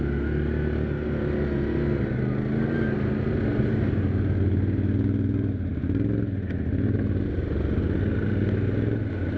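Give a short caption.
Yamaha Grizzly 700 ATV's single-cylinder four-stroke engine running while riding, its note wavering up and down a little with the throttle.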